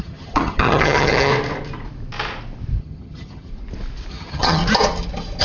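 Metal handcuffs clinking and clattering against a stainless-steel bench as a prisoner is cuffed to it, with a burst of clatter about half a second in and more clinks near the end.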